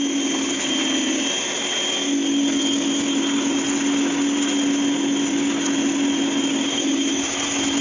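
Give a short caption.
Small electric pressure washer running steadily, its pump motor humming under the hiss of the water jet spraying the steel chassis of a seed drill.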